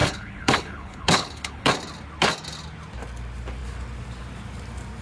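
Five sharp knocks, evenly spaced about half a second apart, over a steady low hum.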